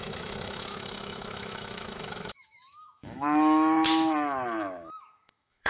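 A cow mooing once: one long call that holds its pitch and then slides down. Before it, a steady engine-like running noise cuts off suddenly about two seconds in, and a few faint bird chirps sound just before and after the moo.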